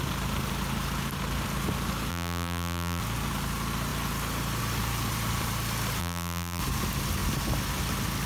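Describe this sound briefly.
Vehicle engine running at a steady hum while driving through heavy rain, the rain and wind making a constant hiss over it. Faint voices are heard briefly a few times.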